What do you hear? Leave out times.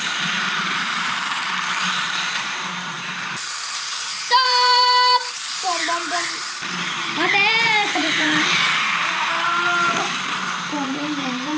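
Battery-powered toy bullet train whirring and clattering along a plastic roller-coaster track. A child's drawn-out wordless "ooh"/"whoa" sounds come and go over it.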